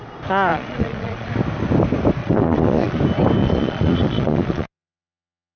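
People's voices talking in a room. The sound cuts off abruptly about four and a half seconds in, leaving dead silence.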